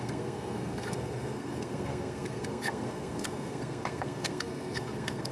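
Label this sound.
soldering iron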